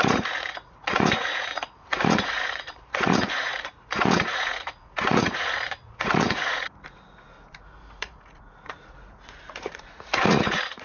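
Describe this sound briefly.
Pinkway 63cc two-stroke chainsaw being pull-started with the choke pulled out.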